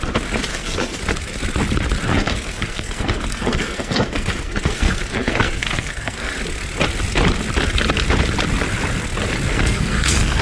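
Mountain bike riding down a wet forest trail: tyres rolling over wet dirt and fallen leaves, with a steady low rumble and irregular clattering knocks from the bike over the rough ground.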